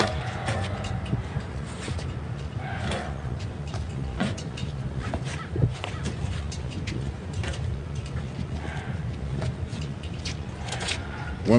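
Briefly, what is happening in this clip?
Steady low wind rumble on the microphone with outdoor traffic noise, broken by a few faint, sharp knocks of strikes landing on the arms of a portable training dummy fixed to a lamp post.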